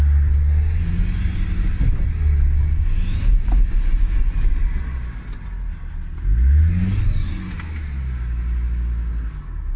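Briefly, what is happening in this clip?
Land Rover Defender engine running under load on a rough off-road track, heard from inside the cab.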